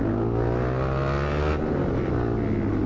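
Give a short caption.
A group of motorcycles with aftermarket full exhaust systems revving, their pitch rising and falling over a steady low drone.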